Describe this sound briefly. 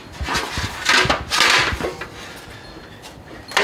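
Sheet metal clanking and rattling against a hand-cranked slip roll as it is handled and fed between the rollers. Light clicks come first.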